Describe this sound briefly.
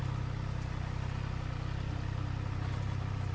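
Triumph Trident 660's three-cylinder engine running steadily as the motorcycle is ridden.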